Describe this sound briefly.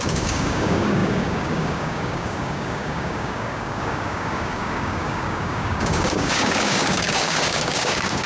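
A wooden acoustic guitar cracking and splintering as a Lexus LX 570 SUV's tyre rolls over it.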